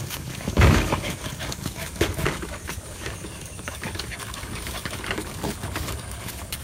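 German Shepherd puppies' paws and claws clicking and scuffing on a concrete patio as they scamper and play: faint, irregular taps, with one louder knock about a second in.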